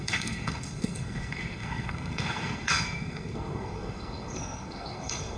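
A few sharp clicks and knocks, the loudest about two and a half seconds in with a short ringing tail. Then a few short, high bird chirps over a quiet outdoor background.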